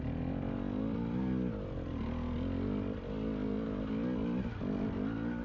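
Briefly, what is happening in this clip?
Husqvarna TE 300i two-stroke enduro motorcycle engine revving up and down continually as it is ridden over rough, rocky single track.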